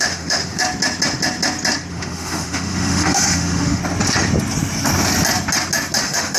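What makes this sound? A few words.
hydraulic breaker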